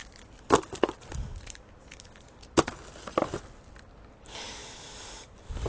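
Packaging of a cardboard subscription box being handled and opened: a few sharp clicks and crackles, then a tearing sound lasting about a second, and a couple of soft thumps near the end.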